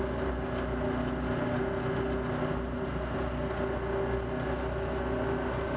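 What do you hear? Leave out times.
Tugboat's diesel engine running hard at racing speed: a loud, constant drone with a deep rumble, over the rush of the churning wake alongside the hull.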